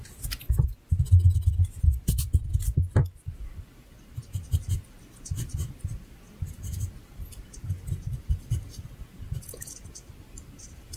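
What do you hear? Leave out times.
Pencil sketching on paper in short, irregular strokes, with a few sharp clicks in between.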